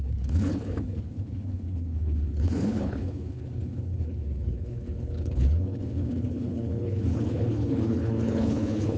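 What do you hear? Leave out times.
Sand rail engine running under way, with tyres and wind.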